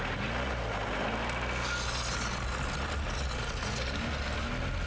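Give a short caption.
A small Lada sedan's engine revving, its pitch rising and falling, while the rear wheels on ice tires spin on packed snow without grip.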